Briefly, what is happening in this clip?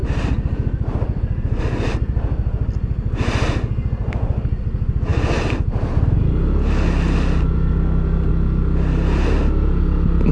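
Yamaha Aerox scooter's single-cylinder engine running under way.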